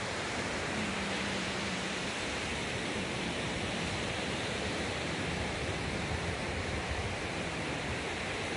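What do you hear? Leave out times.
Sea surf washing onto a sandy beach, a steady rushing noise, with wind buffeting the phone's microphone.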